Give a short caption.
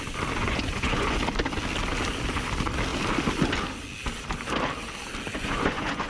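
Radon Swoop 170 enduro mountain bike descending a rocky trail at race speed: a continuous rumble and clatter of tyres and bike over loose rock and gravel, heard from a camera on the rider.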